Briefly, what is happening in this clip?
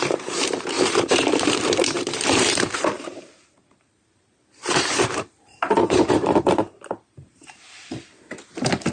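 Plastic food packaging crinkling and rustling in irregular bursts as packs are handled and moved about inside a fridge, with short pauses between them.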